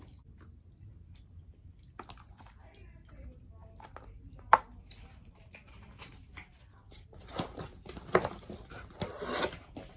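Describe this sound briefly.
Close-up eating sounds: chewing and mouth noises from eating sauced chicken wings.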